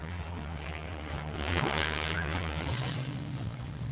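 Small sea waves washing onto a sandy, rocky shore, with wind on the microphone. The sound swells for about a second near the middle. A low steady hum runs underneath.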